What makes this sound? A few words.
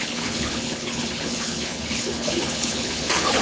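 background noise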